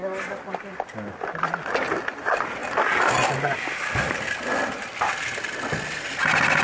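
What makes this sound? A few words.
airsoft gun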